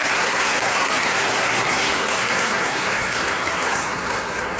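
Audience clapping in a reverberant hall, steadily fading as the applause dies down.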